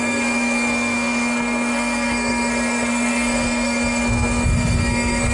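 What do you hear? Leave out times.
Steady hum of a small electric air pump for inflatables.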